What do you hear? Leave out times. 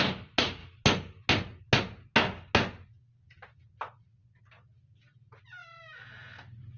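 Hammer striking nails into wooden wall panelling.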